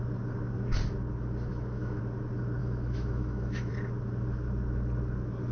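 A steady low hum, with a single sharp knock about half a second in and a couple of light clicks later, as a knife slices avocado against a plate.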